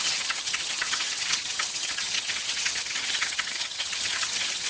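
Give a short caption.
Thin streams of water falling from spouts in a mossy rock face and splashing into the pool below: a steady hissing patter of fine splashes.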